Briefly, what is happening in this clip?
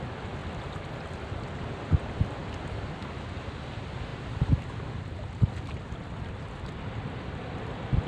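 Small waves washing in among shoreline rocks, a steady rush of water. About six brief low thumps are scattered through it and stand out as the loudest sounds.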